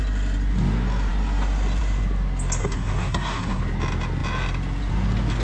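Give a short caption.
Rock-crawling buggy engines working under load, revving up and falling back again and again as the rigs climb a rock ledge. A steady high whine sits over the engine for much of the time, with scattered knocks.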